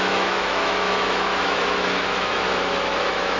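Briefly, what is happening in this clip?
Class 142 Pacer diesel railbus's underfloor diesel engines working as the unit pulls away from the platform.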